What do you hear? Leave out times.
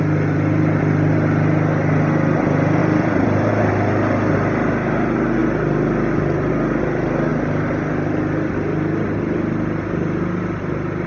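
Walk-behind lawn mower engine running steadily as the mower is pushed across the grass, growing a little louder and fainter as it moves nearer and farther.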